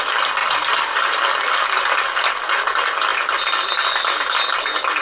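Audience applauding in the stands: a steady, dense patter of many hands clapping.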